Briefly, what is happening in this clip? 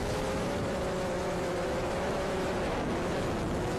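Brushless motors and propellers of a 5-inch FPV racing quadcopter (Cobra 2204 2300kv motors on 5045 bullnose props), heard from its onboard camera: a loud buzzing whine whose pitch rises and falls with the throttle, over a heavy low rumble.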